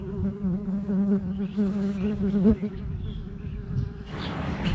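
A honeybee buzzing in flight, a steady hum that wavers a little in pitch. It cuts off about four seconds in, giving way to busier background noise.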